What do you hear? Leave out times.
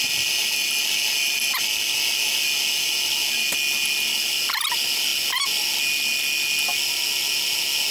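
Mini-lathe running with its spindle turning a steel bolt while a twist drill in the tailstock chuck bores the center hole: a steady high whine, with a few brief squeaks.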